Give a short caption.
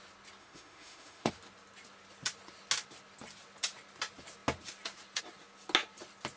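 Hands kneading soft cookie dough on a countertop. It starts with faint pressing and ticking.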